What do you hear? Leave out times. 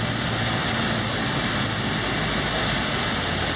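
Cabin drone of a SportCruiser light aircraft's Rotax 912 flat-four engine and propeller on final approach: a steady low hum at reduced power whose pitch shifts slightly a few times with throttle changes, over a rush of air noise.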